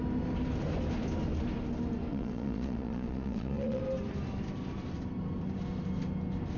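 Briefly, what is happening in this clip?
Scania bus's diesel engine and driveline heard from inside the passenger saloon while driving.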